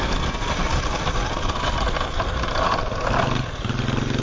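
Riding noise from a Talaria electric dirt bike on a dirt trail: wind rushing over the microphone and tyres rolling. About four seconds in it settles into a steadier, even hum.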